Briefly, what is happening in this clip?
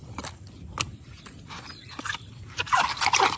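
Small splashes, trickles and drips of water with irregular scrapes and crunches, as a foam clog is dipped into floodwater and rubbed against a concrete edge.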